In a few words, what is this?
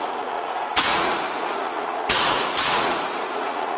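gunshot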